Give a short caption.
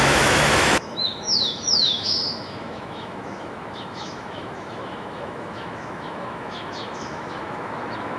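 Street ambience: small birds chirping in short, quick falling notes.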